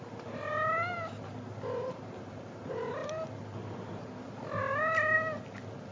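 A cat mewing four times in short, high, rising meows; the first and last are the longest and loudest.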